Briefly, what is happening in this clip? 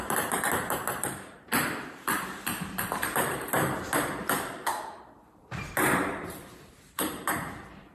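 Table tennis ball bouncing repeatedly.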